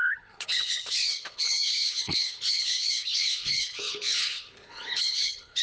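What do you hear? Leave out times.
A colony of caged lovebirds squawking and chattering, many shrill calls overlapping.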